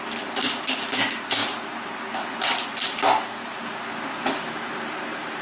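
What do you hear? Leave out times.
Irregular sharp clicks and taps of a kitchen knife working a cooked mud crab on a plastic cutting board, cracking and prising the shell and scraping the meat toward a steel bowl.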